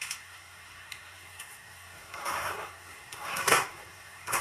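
Plastic K'nex pieces being handled and rubbed against each other and the tabletop: a small tick near the start, then three short scraping rubs in the second half, the middle one loudest.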